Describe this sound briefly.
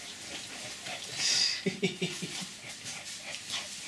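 Small pet dog vocalising during play.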